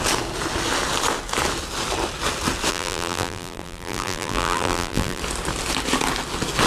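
Bubble wrap and plastic packaging crinkling and rustling as it is pulled and torn out of a padded mailer, with irregular sharp crackles.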